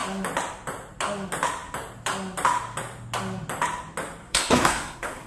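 Table tennis rally: the ball clicking back and forth off the paddles and the table, about two to three hits a second, with one louder hit near the end.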